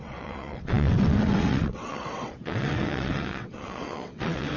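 A person blowing hard up into the embers of a wood fire from underneath, in several long rushing blows with breaths drawn in between, fanning the hot coals into flame.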